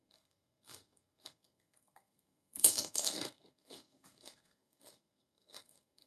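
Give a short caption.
Golgappa (pani puri) crunching as the crisp hollow fried shells are bitten.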